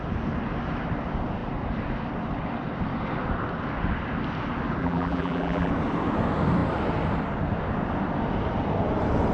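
Steady wind buffeting the microphone, a fluttering rumble with no distinct sounds standing out.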